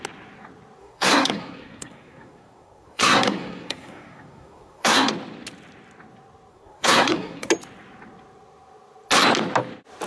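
Inland Manufacturing M1 Carbine, a semi-automatic .30 Carbine rifle, fired six single shots about two seconds apart, each sharp report trailing off in a long echo. Light metallic clinking follows near the end.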